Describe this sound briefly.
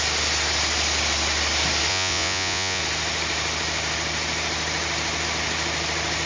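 Bandsaw mill running and sawing through a large timber block as the carriage feeds it past the blade: a steady machine drone with a constant low hum, and a cutting hiss above it that changes brightness several times.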